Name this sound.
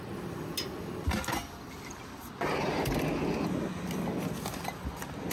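dishes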